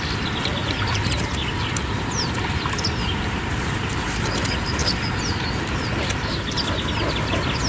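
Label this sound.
duck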